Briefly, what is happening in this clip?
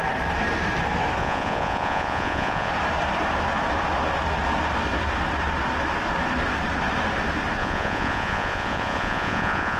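Train running along the track, heard from inside the driver's cab: steady rolling noise with a steady whine.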